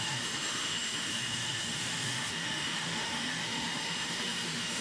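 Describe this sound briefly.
Vertical band saw running and cutting through raw logs: a loud, steady sawing noise with a constant high whine, broken by a few knocks.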